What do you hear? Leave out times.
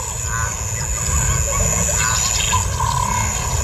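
Bush ambience: scattered short bird chirps and a steady high insect whine over a low rumble.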